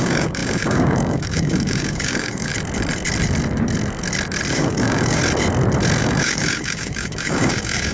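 Airflow rushing over the microphone of a small keychain camera riding on an unpowered F3K discus-launch glider in flight: a steady, loud noise that rises and falls in level as the glider banks and changes speed.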